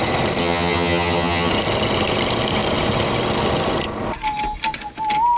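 Drill press cutting a hole through a thick metal plate: a steady cutting and grinding noise as the bit bores in, stopping abruptly about three and a half seconds in. It is followed by a few clicks and a thin steady tone.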